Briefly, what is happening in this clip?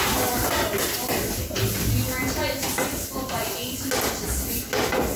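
Indistinct voices in a room.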